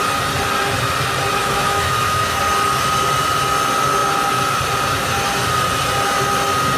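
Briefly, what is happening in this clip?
Handheld electric belt sander running steadily as it is pushed back and forth over a wooden tabletop, giving a constant high motor whine over the rasp of the belt on the wood.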